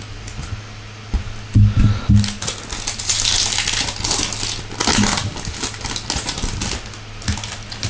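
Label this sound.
card pack wrapper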